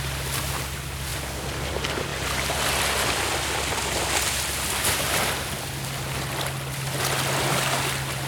Brooklyn, NY, USA - Coney Island Creek Park
Coney Island Creek Park.
Zoom H4n
November 2016